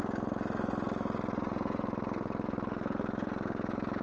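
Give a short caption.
Small petrol engine of a walk-behind mini tiller (rotary hoe) running steadily under load as its rotating tines cultivate the soil between sugar beet rows. It makes a loud, even, fast putter.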